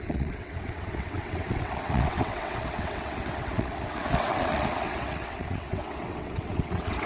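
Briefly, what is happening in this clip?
Small waves breaking on a pebble beach.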